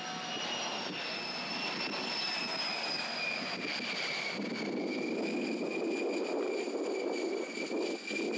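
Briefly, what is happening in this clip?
A-10 Thunderbolt II's twin turbofan engines going by with the landing gear down: a high whine that sags slightly in pitch as the jet passes.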